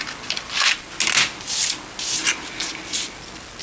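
Paper being handled and cut with scissors: rustling of a printed paper sheet with a few short, sharp snips, the loudest about one and a half seconds in.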